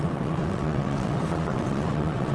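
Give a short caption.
Several sharp knocks and clicks of kitchen items being picked up and set down, scattered through the stretch, over a steady low hum.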